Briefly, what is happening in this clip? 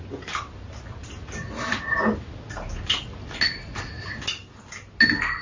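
Metal spoons and chopsticks clinking and scraping against ceramic bowls while eating, many short clicks with a few that ring briefly.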